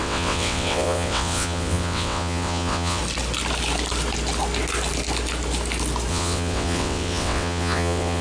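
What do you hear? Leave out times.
A Bedlington terrier biting and chewing a soft dog cake close to the microphone: irregular wet clicks and crunches of its mouth and teeth, with a few sharper snaps.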